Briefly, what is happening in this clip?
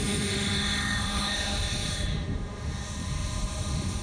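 Avistar 40 radio-controlled trainer's two-stroke glow engine running at high revs as the plane takes off.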